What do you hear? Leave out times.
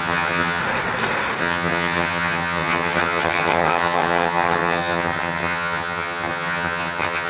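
Gauge 1 model train running along a raised garden track, heard from on board: a steady rattle of wheels on the rails with many irregular sharp clicks as they cross the rail joints.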